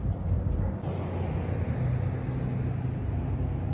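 Street traffic: a car driving past, its road noise swelling about a second in over a low steady engine hum.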